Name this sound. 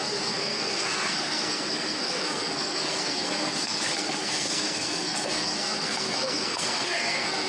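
insects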